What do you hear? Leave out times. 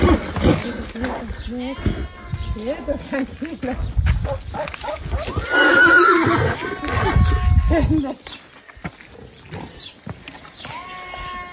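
A 27-year-old horse whinnying excitedly several times, the calls coming in separate bouts.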